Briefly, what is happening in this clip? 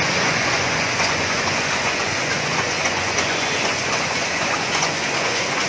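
Heavy stormy rain pouring steadily: a dense, even hiss of rainfall with many scattered drops ticking close by.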